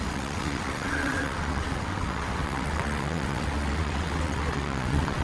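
Steady outdoor rumble of wind buffeting the phone's microphone, over a wash of road traffic.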